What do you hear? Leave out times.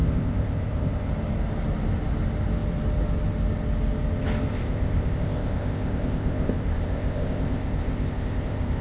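CAT excavator's diesel engine and hydraulics running steadily under load, a low drone heard from inside the cab. A few short clicks and knocks sound over it now and then.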